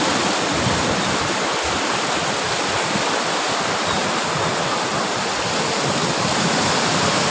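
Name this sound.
ocean waves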